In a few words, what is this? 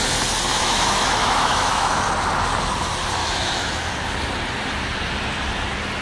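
traffic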